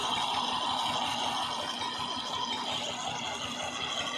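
Diesel tractor engine running steadily, turning a belt-driven centrifugal water pump through a long flat belt; the pump is still priming, with only a trickle at the outlet.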